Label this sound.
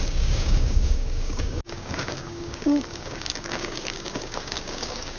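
plastic bag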